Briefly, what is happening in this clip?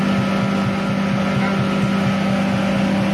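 Electric-motor-driven rice husk grinder running steadily under load, milling husks into fine powder: a constant strong hum with a few steady whining tones over a fast low pulsing.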